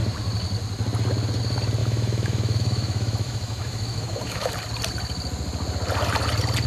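A small engine running steadily, a low pulsing drone, under the steady high whine of insects; water sloshes and splashes about six seconds in as a person wades through a pond.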